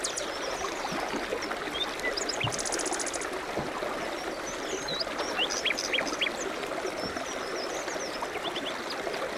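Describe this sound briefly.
Stream running steadily, with small birds chirping over it.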